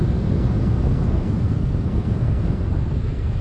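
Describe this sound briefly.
Fishing boat running under its outboard motor, a steady low engine drone mixed with wind buffeting the microphone and water rushing along the hull.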